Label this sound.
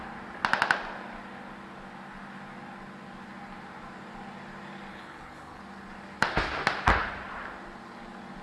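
armoured vehicle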